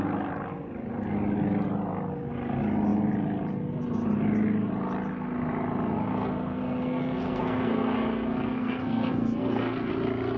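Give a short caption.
Sukhoi Su-31M aerobatic plane in display flight. Its nine-cylinder radial engine and propeller change pitch as the power is varied through the manoeuvres.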